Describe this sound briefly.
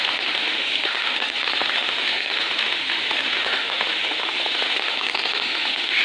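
Heavy rain falling on flooded, muddy ground and standing water: a steady hiss of rain with many small drop splashes.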